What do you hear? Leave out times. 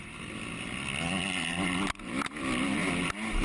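MX2-class motocross bike engine heard close from a camera mounted on the bike, revving hard and easing off again and again as the rider accelerates out of corners and up the hills, with wind on the microphone.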